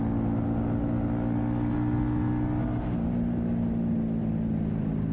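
Vehicle engine running steadily with a low rumble, its pitch stepping down slightly about three seconds in.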